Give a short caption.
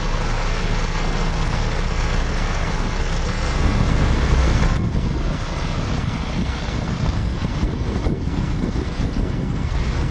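Diesel engine of a rail multi-purpose vehicle running steadily with a low hum.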